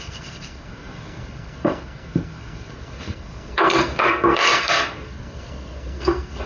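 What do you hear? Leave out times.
A rag rubbing finish into small wooden parts, with the parts knocking and clattering on the workbench now and then.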